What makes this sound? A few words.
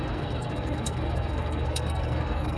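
socket wrench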